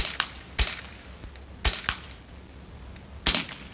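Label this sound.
air pistol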